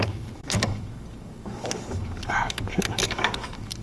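Scattered light metallic clicks and ticks of hand tools and small metal parts being handled on top of an engine during reassembly.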